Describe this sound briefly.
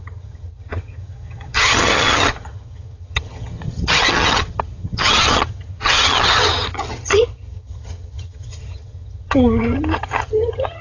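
Cordless drill driving screws into a wooden board.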